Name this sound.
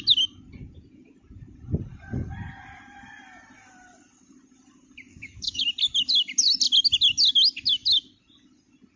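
white-eye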